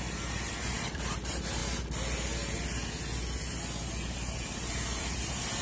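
Battery-powered remote-control speed boat running fast across the water, its hull throwing up a steady hiss of spray over a low rumble, with a few short knocks between a half and one and a half seconds in.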